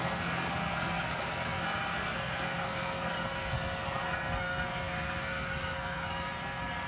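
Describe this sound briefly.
New Holland tractor engine running steadily under load while driving an Imants spading machine through the soil.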